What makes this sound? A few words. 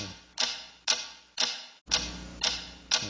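clock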